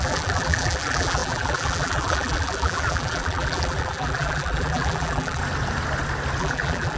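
Muddy water rushing steadily down an urban drainage channel.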